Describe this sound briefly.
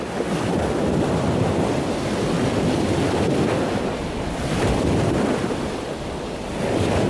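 Wind buffeting the microphone over a choppy sea.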